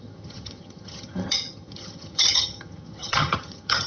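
A few separate sharp clinks and knocks against a stainless steel mixing bowl as minced garlic is tipped and scraped out of a small plastic container onto marinating chicken, with a brief scrape about halfway through.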